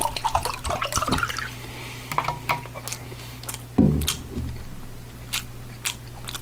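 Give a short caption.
Makgeolli poured from a plastic bottle into a glass mug.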